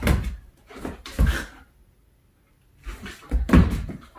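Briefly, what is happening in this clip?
A German Shepherd puppy's paws thumping and scrabbling on a hardwood floor and against a couch as it jumps at a tug toy. There are several bursts of knocks.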